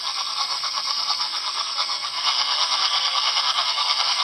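Dapol Black Label model LNER A4 locomotive's sound decoder playing fast, even steam chuffs through its small on-board speaker as the model runs at speed on a rolling road. The chuffing gets louder about halfway through.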